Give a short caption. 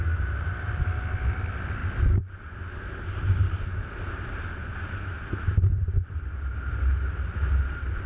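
Wind buffeting hard on an action camera's microphone while riding a motorbike at speed, over the steady drone of the bike's engine.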